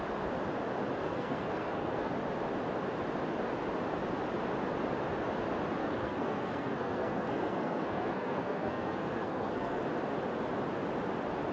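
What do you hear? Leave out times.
Ocean surf on a sandy beach: a steady, even rushing noise with no separate wave crashes standing out.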